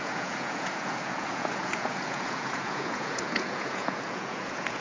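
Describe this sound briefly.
Steady rush of water flowing over the rocks of a shallow creek.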